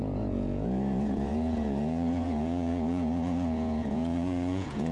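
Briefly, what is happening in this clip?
Dirt bike engine ridden on a wooded trail, the throttle opening and closing so the engine note rises and falls constantly.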